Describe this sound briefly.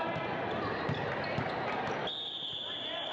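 Crowd chatter and game noise in a gymnasium during a basketball game.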